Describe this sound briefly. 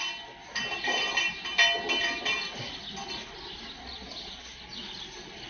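Dogs barking on and off, several calls at a time, in a yard full of dogs.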